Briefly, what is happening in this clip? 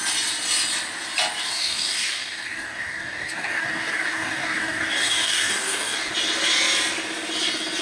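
Automatic circular cross-cut saw running steadily and cutting sawmill slab offcuts into firewood lengths.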